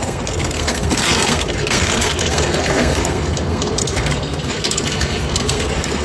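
Pine nuts are shaken out of a plastic bag onto a salad, with the bag crinkling and light ticks as the nuts land, over a low steady hum.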